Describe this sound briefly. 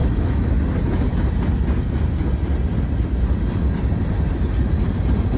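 Freight train of open-top hopper cars rolling past close by.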